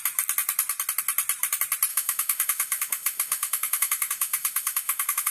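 Manual winch for a poultry nipple drinker line being wound, its ratchet giving a rapid, even clicking.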